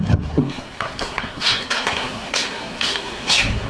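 Footsteps going down carpeted stairs: a quick run of low thuds at the start, then lighter knocks and brief rustles of clothing and handling.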